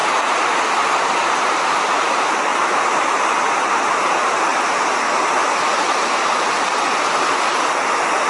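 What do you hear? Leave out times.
Steady rushing and roaring of a river's rapids pouring over rock ledges.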